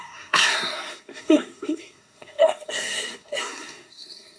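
A person laughing in a string of short, breathy bursts, the loudest a little after half a second in and again at about two and a half seconds.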